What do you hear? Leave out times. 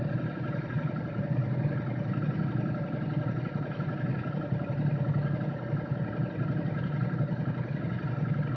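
Off-road motorcycle engine running at a steady speed, its pitch holding level with no clear revving.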